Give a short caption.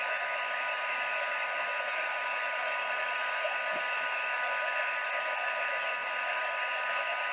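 Embossing heat gun running, blowing hot air with a steady high whine.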